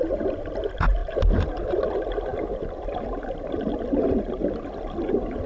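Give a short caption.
Water rushing and churning through a fish ladder pool, heard underwater from inside a GoPro housing: a dull, muffled steady rush.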